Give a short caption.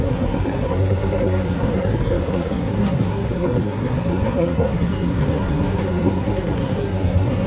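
Steady running noise of a moving Amtrak passenger car heard from inside its lavatory: a continuous rumble with a few constant hum tones.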